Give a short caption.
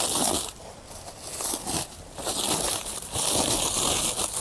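Wrapping around mail-order rose seedlings being handled and pulled open by hand.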